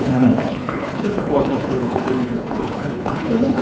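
Several people walking down a corridor: footsteps under low, indistinct murmured voices.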